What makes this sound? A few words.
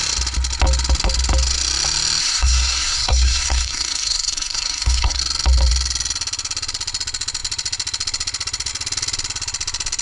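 ATV engine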